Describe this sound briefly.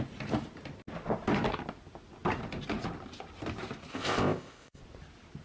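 Rigid cardboard gift boxes, a cloth dust bag and a shopping bag being handled and packed away: irregular knocks and thunks of box lids and cardboard.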